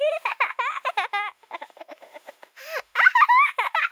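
A baby giggling and squealing in quick high-pitched bursts that slide up and down in pitch.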